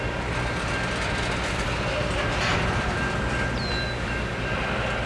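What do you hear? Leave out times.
Double-stack intermodal container train rolling steadily past: a continuous rumble of steel wheels on rail. A few sharp clanks stand out.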